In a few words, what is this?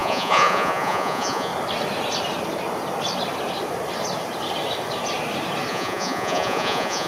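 bird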